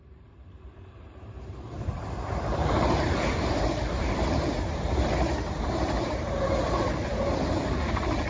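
DB ICE high-speed electric train passing close by at speed: a rushing of wheels on rail and air that swells over the first three seconds, holds steady, then drops off near the end as the tail of the train goes by.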